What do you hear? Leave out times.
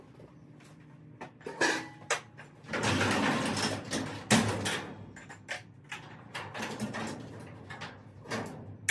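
Sectional steel garage door being raised and lowered by hand, its rollers rattling and rumbling along the metal tracks in several bursts, with sharp knocks in between.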